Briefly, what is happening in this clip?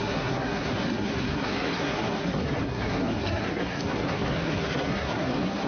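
Wind buffeting the microphone and choppy sea water slapping and washing against the hull of a small aluminium boat stopped in open-ocean chop.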